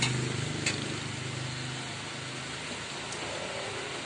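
Low engine rumble of a passing vehicle, loudest at first and fading over about two seconds, with two light clinks near the start.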